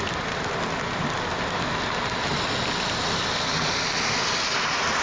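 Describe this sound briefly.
Cars and vans driving through deep water on a flooded road, their tyres throwing up spray with a rushing hiss that swells and fades as each one passes, over the steady noise of heavy rain.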